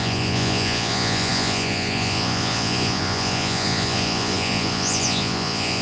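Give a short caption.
Hand-held propane torch burning with a steady hiss as it heats a brass oxalic acid vaporizer at a beehive entrance.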